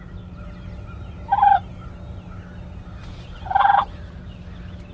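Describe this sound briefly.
Wild turkey gobblers gobbling: rapid rattling gobbles in several bursts, with two short single calls in the later part.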